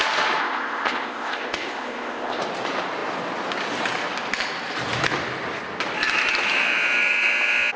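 Ice hockey play in an indoor rink: skates scraping on the ice and sticks and puck clacking, with sharp clicks among the noise. About five and a half seconds in, the rink's horn sounds steadily for about two seconds, marking the end of the period, and cuts off suddenly.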